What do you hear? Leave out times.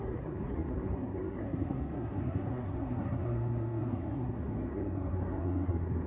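Jet airliner engines as a steady rumble: a Boeing 737 on landing approach and a Boeing 747 waiting at the runway.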